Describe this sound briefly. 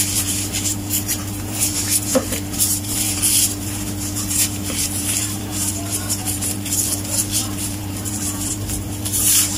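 Soft rustling and rubbing of gloved hands handling and rolling thin lumpia wrappers, with a few light clicks, over a steady low hum.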